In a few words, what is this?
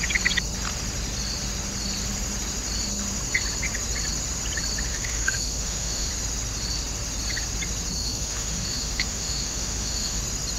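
cricket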